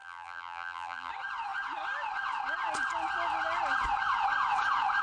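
Emergency vehicle siren on a fast yelp, rising and falling about four or five times a second, growing steadily louder over the first few seconds.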